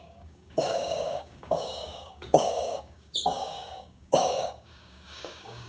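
A young person's voice giving five short, strained vocal bursts, like effortful grunts and gasps, about one a second, each starting suddenly.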